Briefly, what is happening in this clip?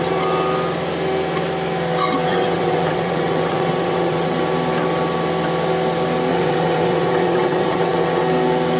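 Cat 289D3 skid steer's diesel engine and hydraulics running steadily at working revs, a constant hum with several fixed tones, heard from inside the cab while the dozer blade pushes dirt.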